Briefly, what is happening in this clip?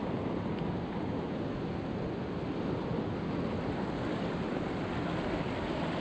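Steady rush of sea water washing over a coral reef flat, mixed with wind buffeting the microphone.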